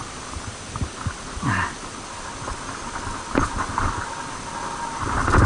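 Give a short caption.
Mountain bike riding a dirt singletrack.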